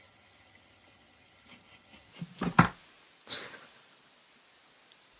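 A woman's stifled, wordless laugh: a few soft puffs, then a short cluster of louder breath bursts near the middle and a breathy exhale about a second later, in a quiet small room.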